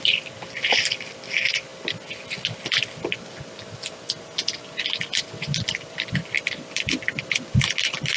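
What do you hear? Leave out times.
Small resin diamond-painting drills rattling and clicking as they are poured into a small plastic storage bottle, along with clicks from the bottle being handled. The clicking comes in irregular clusters.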